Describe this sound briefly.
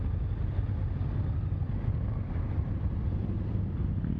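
Motorcycles riding slowly in a column, heard from the rider's own Aprilia Caponord 1200 Rally with its 1200 cc V-twin: a steady low engine rumble.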